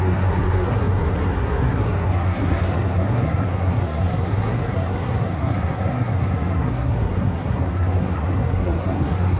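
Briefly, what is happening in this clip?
Steady hum of a stationary passenger train at the platform.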